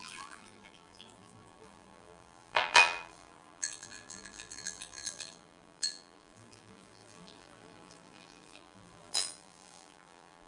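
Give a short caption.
Clinks and knocks of a tea glass and utensils against a stainless steel pot, with a brief glassy ringing and water poured in from a glass jug.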